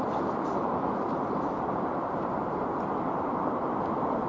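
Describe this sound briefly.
A steady, even rushing noise that holds the same level throughout, with no clear engine or motor tone in it.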